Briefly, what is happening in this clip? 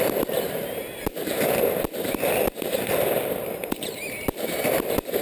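Fireworks display heard at close range: a rapid, irregular series of sharp bangs from launches and bursts over a noisy crackling hiss.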